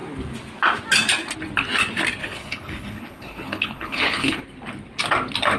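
Stainless steel bowls and plate clinking and knocking on a hard floor: several separate sharp clinks, with a brief metallic ring at the start.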